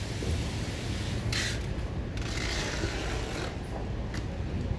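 Mechanical rattling and clicking over a steady low rumble of market background noise, with a short burst of hissing about one and a half seconds in.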